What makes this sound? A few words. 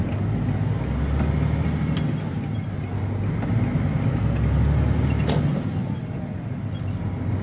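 truck engine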